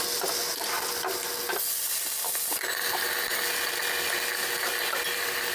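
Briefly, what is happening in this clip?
Beaten egg sizzling in an oiled rectangular tamagoyaki pan, with small taps and scrapes of chopsticks and a spatula.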